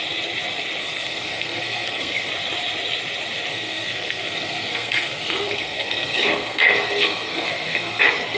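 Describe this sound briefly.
Shallots, green chillies and tomatoes sizzling in oil in a chatti, with a steady frying hiss.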